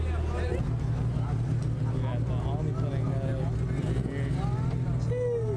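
A car engine running at low revs, a steady low hum that steps up in pitch a little under a second in and then holds, with people talking around it.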